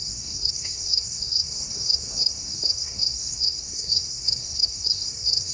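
Crickets chirping, with short chirps repeating about three times a second over a steady high-pitched chorus.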